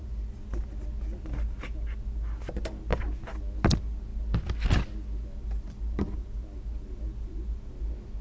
Jamieson & Smith, Shetland Islands, UK - Ella making up shade cards
This is the sound of Ella assembling shade cards for prospective buyers of Shetland wool. Jamieson & Smith stock an amazing number of different shades, and distant buyers need to be able to see tiny samples of all of these. What you can hear is Ella taking balls of the different shades out of a plastic storage bag, cutting small lengths of them, and then tying them onto pieces of card with the shade numbers corresponding to the shades written on them. The sound in Jamieson & Smith is lovely; a mellow, woody tone, with the softness of a place that is stacked floor to ceiling with amazing knitted things and objects comprised of wool.
6 August 2013, 15:48